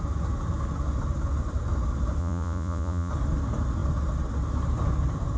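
A 1952 Morris Minor's engine running steadily with road noise as the car drives along, heard from inside the cabin as an even low rumble.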